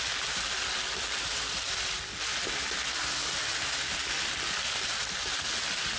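Beef strips, sliced onion and sweet peppers sizzling steadily in hot oil in a wok as they are stirred with a wooden spatula, dipping briefly a little under two and a half seconds in.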